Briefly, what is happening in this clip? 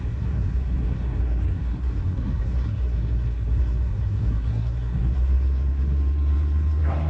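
Modern Hemi V8 drag cars at the strip.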